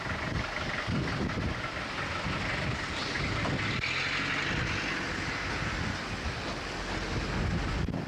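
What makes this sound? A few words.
road traffic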